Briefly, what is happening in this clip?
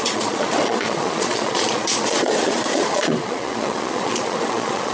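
A small plastic package of super glue being handled and opened by hand.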